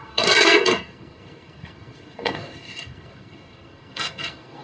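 Steel cooking pots and a steel spoon clattering and clinking: one loud clatter about half a second in, then a few lighter knocks and clicks near the end.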